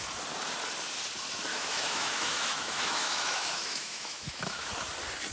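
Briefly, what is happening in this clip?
Skis sliding and scraping over packed, chopped-up snow: a rushing hiss that swells and fades with the turns.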